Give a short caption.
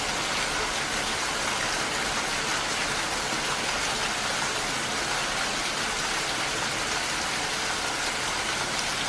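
Steady rain falling on a pool of water and wet sand, an even hiss that does not change.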